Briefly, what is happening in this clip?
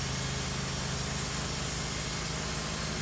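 Wood-Mizer LT15 portable bandsaw mill running steadily, its engine holding speed while the band blade saws through an eastern white pine log.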